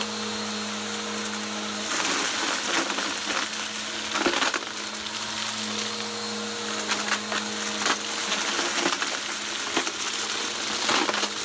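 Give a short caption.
Bissell PowerForce Helix upright vacuum cleaner running steadily, with many sharp clicks and crackles as debris is sucked up off the carpet through its brush roll.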